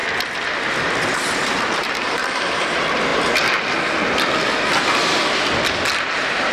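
Ice hockey play: skates scraping the ice and sticks clacking against the ice and puck, a string of sharp clicks and knocks over a steady noisy wash.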